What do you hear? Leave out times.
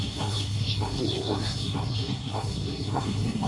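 Chickens clucking over a steady low hum.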